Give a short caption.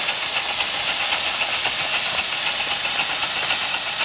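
Miniature live-steam locomotive running, its exhaust beating in a rapid, even rhythm.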